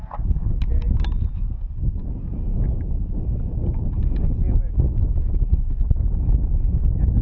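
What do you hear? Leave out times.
Wind buffeting the microphone.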